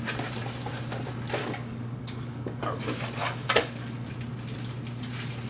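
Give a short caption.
Hands rummaging through a cardboard box of 3D-printer accessories: hard plastic parts and packaging clattering and rustling, with scattered sharp knocks and clicks over a steady low hum.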